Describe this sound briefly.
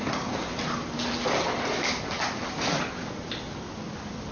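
Someone eating a snack: chewing and the crinkle of a snack wrapper being handled, as short scattered crackles with quieter stretches between.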